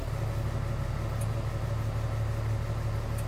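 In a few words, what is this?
tractor engine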